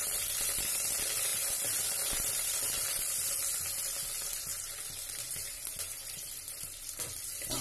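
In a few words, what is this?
frying food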